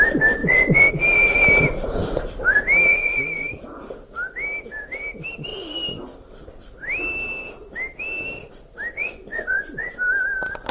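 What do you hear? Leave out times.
Whistling: a long, wandering run of short sliding notes, rising and falling, with hardly a break.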